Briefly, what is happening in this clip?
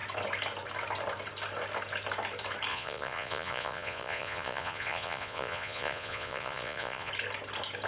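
Water from a homemade cement tabletop fountain splashing steadily from several spouts into its pebble-lined basin, with a steady low hum underneath.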